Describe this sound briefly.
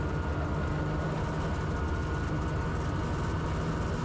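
Snowmobile engine running steadily at trail speed.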